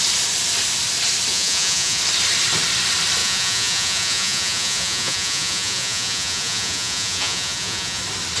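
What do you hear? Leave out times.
Ground pork, onion and tomatoes sautéing in oil in a wok, a steady sizzle that starts abruptly and slowly eases off. A slotted spatula scrapes and clicks against the wok as the mix is stirred.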